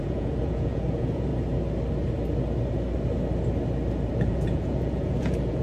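Steady rushing hum of a kitchen range hood exhaust fan running, with a few faint light clicks about four to five seconds in.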